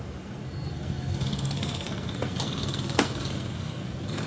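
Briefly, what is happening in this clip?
Steady low engine hum with scattered clicks and light knocks of a screwdriver working screws in a scooter's plastic under-seat compartment, about half a dozen of them.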